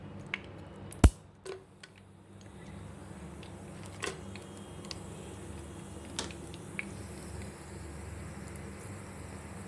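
Whole spices (cinnamon and cardamom pods) frying in hot oil in a pan: a sharp knock about a second in, then a soft steady sizzle that slowly builds, with a few pops.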